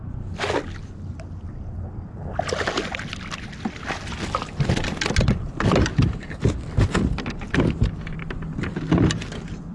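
Water splashing and dripping as a crappie is netted and lifted from the water in a landing net, then a quick run of knocks and rattles as the net and fish are set down on the kayak.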